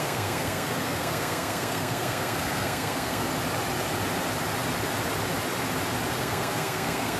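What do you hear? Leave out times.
Water pouring over a small weir into a fast-flowing river: a steady rush of falling water.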